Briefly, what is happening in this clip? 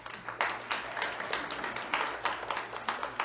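Congregation applauding.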